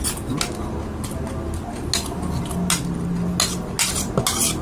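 Dishes knocking and clinking as a white bowl is lifted and handled over the plates, with a string of about seven sharp knocks in the last three seconds.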